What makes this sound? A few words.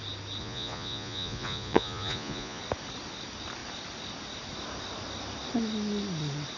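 cricket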